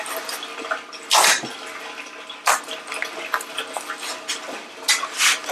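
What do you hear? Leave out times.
Fabric-and-vinyl soft-top window skin being stretched and worked over a metal door frame by hand: irregular rustles, scrapes and taps.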